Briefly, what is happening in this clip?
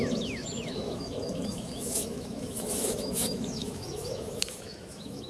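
Small birds chirping.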